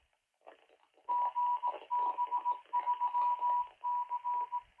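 A 1 kHz Morse-code tone keyed on and off in short and long elements, heard through the Retevis RA685 handheld's small speaker with a thin, narrow sound. It is the 2-metre amateur repeater sending its identification as the transmission times out.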